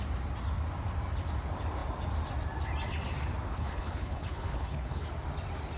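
A bird chirps briefly twice about halfway through, over a steady low rumble of wind on the microphone.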